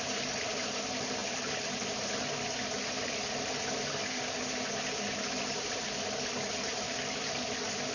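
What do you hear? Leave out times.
Steady, unchanging rush of running water, with no bird calls standing out.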